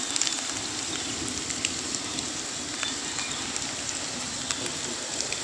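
Light rain falling on a wet paved street: a faint, steady hiss with scattered ticks of drops.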